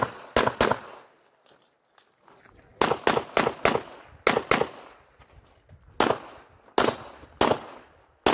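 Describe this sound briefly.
Pistol shots fired rapidly in quick pairs and short strings.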